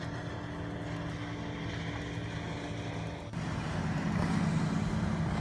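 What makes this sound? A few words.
motorboat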